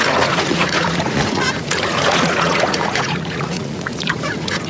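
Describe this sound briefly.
A double-bladed kayak paddle dipping and pulling through calm water, alternating sides.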